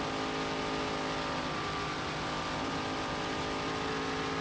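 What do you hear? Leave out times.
Supercharged, fuel-injected 427 Chevy big-block V8 in a Rayson Craft V-drive race boat, running hard at racing speed and heard up close from inside the cockpit, with rushing wind and spray. The engine note holds steady.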